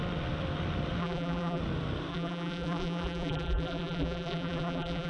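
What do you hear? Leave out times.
Drone's motors and propellers running steadily, heard from its onboard camera, over wind rushing past the microphone. The motor pitch drifts a little.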